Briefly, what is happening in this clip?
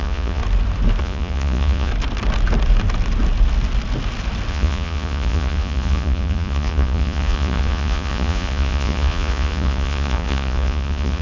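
Heavy rain beating on a moving car over a steady low road-and-engine rumble.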